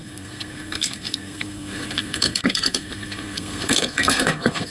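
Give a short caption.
Metal parts of a small lathe (cast bed, spindle and brackets) handled and set down on a steel plate: scattered clinks, knocks and scrapes of metal on metal over a faint steady hum.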